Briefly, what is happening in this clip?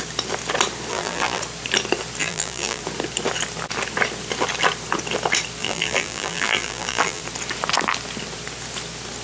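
Close-miked eating of a berry bagel sandwich: a run of sharp, wet clicks and crackles from biting and chewing the chewy bagel and its soft filling.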